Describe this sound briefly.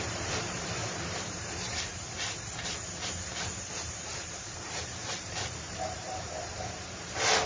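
Oil-brushed methi paratha sizzling on a hot tawa as it puffs up.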